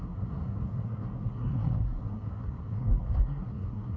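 Inside a moving car's cabin, a steady low rumble of engine and tyres on a wet road. A single sharp click comes near the end.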